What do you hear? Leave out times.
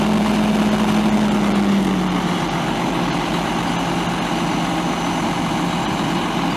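Cummins ISM 10.8-litre inline-six turbo diesel in a Blue Bird LTC40 coach bus, running steadily.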